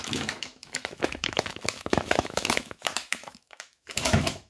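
Sticky slime made from mouse-trap glue, dusted with cornstarch, squeezed and kneaded between the fingers: a dense run of crackles, pops and wet sticky squelches, loudest about four seconds in.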